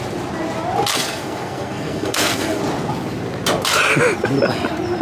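A long pole swung up into a mango tree to knock down green mangoes: two sharp whacks about a second apart, then a longer rustling crash through the branches and leaves.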